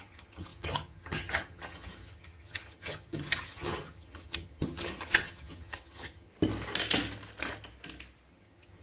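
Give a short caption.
Hands squishing and kneading a lump of clear glitter slime mixed with beads, making irregular wet clicks and pops of trapped air.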